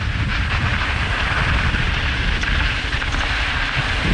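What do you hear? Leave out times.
Wind rushing over the microphone on a fast mountain-bike descent, with the tyres crunching over loose gravel and an occasional knock of the bike hitting rocks.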